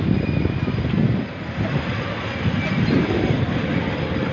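Small kiddie amusement train rolling along its narrow-gauge track, a continuous uneven rumble and rattle heard from aboard the ride.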